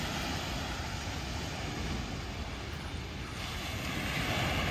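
Wind buffeting the microphone over small waves washing onto a sandy beach, the surf growing louder about three and a half seconds in.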